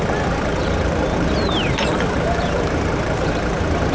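Outdoor street background with a low, steady vehicle rumble. A single sharp click comes about two seconds in, just after a short falling chirp.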